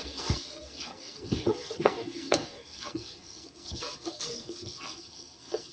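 Whiteboard eraser rubbing back and forth across a whiteboard, with a few short knocks as it bumps the board, the sharpest about two and a half seconds in.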